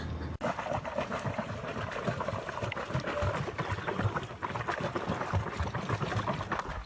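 Shallow muddy stream water splashing and sloshing as sticks are churned through it, with many small irregular splashes and crackles.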